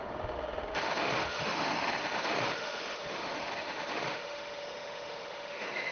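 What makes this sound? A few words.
hand mixer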